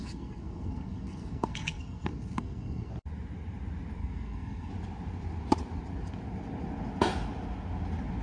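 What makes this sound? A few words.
tennis ball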